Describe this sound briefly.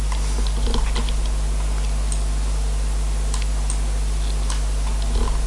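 Steady low electrical hum with scattered faint clicks from a computer mouse and keyboard.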